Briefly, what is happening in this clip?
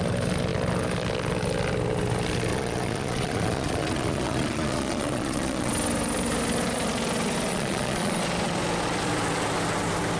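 Several military helicopters, including a Bell 412EP and Hughes 500D light helicopters, flying overhead with a steady, continuous rotor beat and engine noise. The pitch drops slightly in the later part as they pass.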